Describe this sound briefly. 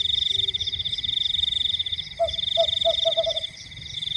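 Frogs calling.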